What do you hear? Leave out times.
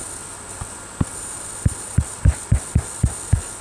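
A run of dull taps on a tablet's touchscreen, picked up by the tablet's own microphone: a few scattered taps.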